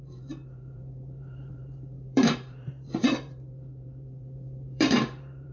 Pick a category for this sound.
Sound effects > Objects / House appliances